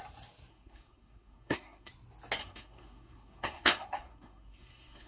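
Camp cookware being handled: four sharp clicks and knocks spread over about two seconds, the last two close together.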